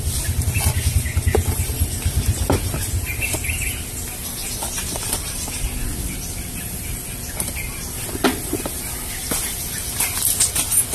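Hands and a small trowel working loose potting soil in a plastic grow bag: scraping and patting noises, with a sharp knock about two and a half seconds in and another about eight and a half seconds in.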